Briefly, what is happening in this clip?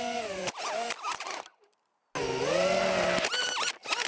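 A small FPV quadcopter's brushless motors and propellers whine, the pitch rising and falling with throttle, heard from a camera on the drone.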